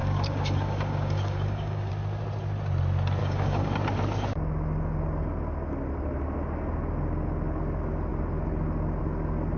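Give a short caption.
Diesel engine of a Komatsu D31P crawler bulldozer working under changing load.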